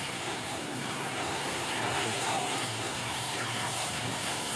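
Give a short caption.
Pressure washer spraying a high-pressure water jet onto a forklift's metal frame and engine compartment: a loud, steady hiss.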